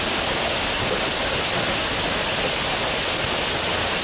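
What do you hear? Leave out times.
Rain falling steadily on a waterhole: a dense, even hiss that never changes in level.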